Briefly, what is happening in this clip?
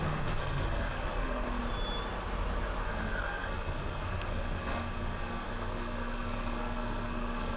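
Mercedes-Benz Citaro C2 Euro 6 city bus standing with its diesel engine idling.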